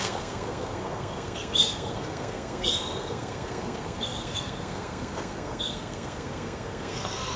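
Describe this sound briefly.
Wild birds calling.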